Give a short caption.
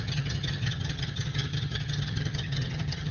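Harley-Davidson Iron 1200's air-cooled 1200 cc V-twin engine running steadily under way, mixed with heavy wind noise on the camera microphone.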